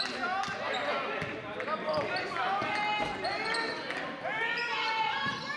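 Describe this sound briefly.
Basketball game in an echoing gym: a ball bouncing on the hardwood court and sneakers squeaking, under a steady mix of players' and spectators' voices calling out.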